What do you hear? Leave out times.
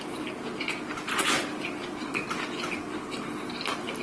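A person chewing a mouthful of mini hamburger slider.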